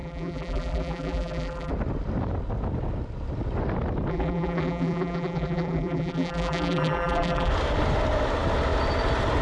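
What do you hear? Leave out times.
KTM 690 Enduro R's single-cylinder engine running, heard with wind on the helmet-camera microphone.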